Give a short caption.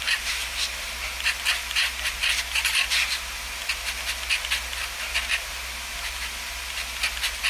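TWSBI ECO fountain pen with an extra-fine steel nib scratching faintly on paper in quick short strokes as Japanese characters are written.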